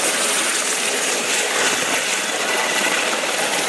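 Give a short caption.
Eurocopter EC130 tour helicopter with a shrouded fenestron tail rotor running loud at the pad and taking off.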